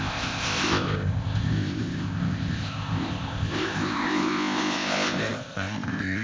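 Motocross dirt bike engines running with a steady drone, then revving up and down repeatedly over the last few seconds.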